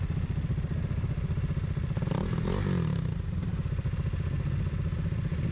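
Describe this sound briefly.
Motorcycle engine running steadily at low speed on an off-road trail.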